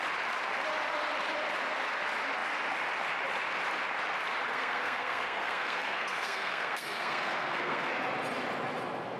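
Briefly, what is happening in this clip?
A crowd applauding steadily in a reverberant church.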